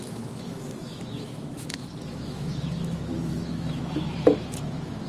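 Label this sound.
park ambience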